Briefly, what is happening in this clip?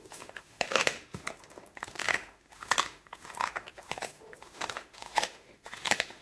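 Siberian husky chewing raw meat close to the microphone: wet chewing broken by frequent sharp, irregular crunches.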